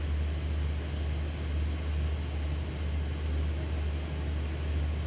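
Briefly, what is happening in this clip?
Steady low diesel idle of a standing passenger train, its Hitachi diesel-electric locomotive running unchanged throughout.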